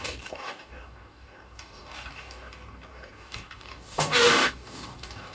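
Hands rubbing and smoothing a plastic polarizer film onto an LCD panel's glass: soft rustling, with one louder swish lasting about half a second some four seconds in.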